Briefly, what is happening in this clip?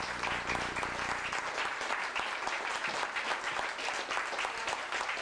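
Audience applauding: many people clapping steadily, without a break.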